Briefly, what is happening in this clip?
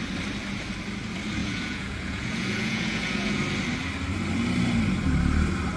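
A competition off-road 4x4's engine revs again and again as the vehicle claws up a steep mud bank, each rev rising and falling in pitch.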